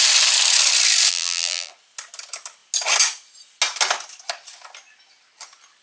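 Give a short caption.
Harbor Freight 4.5-inch angle grinder grinding the edge of a steel lawn mower blade: a loud steady grinding hiss over the motor's whine, which dips in pitch a few times as the wheel is pressed into the metal.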